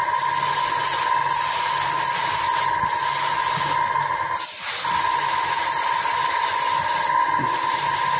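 Gravity-feed airbrush, a Harder & Steenbeck Ultra 2in1, spraying paint: a steady hiss of air with a whistling tone, cut off for a moment about halfway through, then resuming.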